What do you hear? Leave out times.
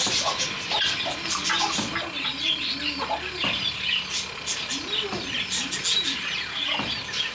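A mix of aviary birds.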